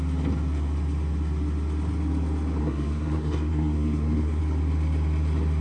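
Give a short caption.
Diesel engine of a Case 445CT compact track loader running steadily as the machine drives about on gravel.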